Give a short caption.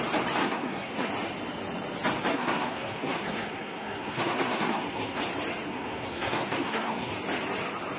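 Automatic corrugated paperboard partition assembly machine running: a steady mechanical noise.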